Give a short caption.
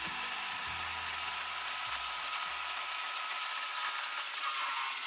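Vertical bench saw cutting through a thin steel plate, a steady grinding hiss from the blade in the metal.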